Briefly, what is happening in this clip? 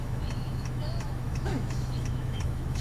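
Car turn-signal indicator ticking steadily over the car's low, steady engine hum, heard inside the cabin.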